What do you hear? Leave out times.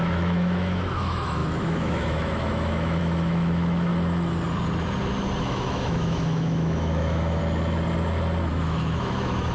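Diesel engine of a heavy truck hauling a lowboy, heard close up. It runs steadily under load, its pitch rising and falling a little as the truck moves through traffic, over road noise.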